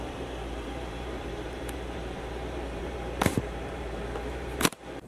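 Steady hum and hiss of room background noise, with two sharp clicks about three and a half and five seconds in; after the second click the hum drops away to a quieter room tone.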